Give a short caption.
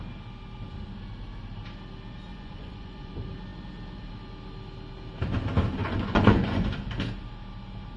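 Refuse collection lorry running steadily at the kerb while its rear bin lift hooks, tips and lowers large wheelie bins. Loud rattling and clattering comes each time a bin is handled and emptied into the hopper.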